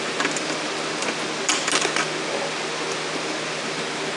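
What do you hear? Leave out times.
Light clicks of small metal parts being handled as a connector is slid into the slot of a 2020 extruded aluminum rail.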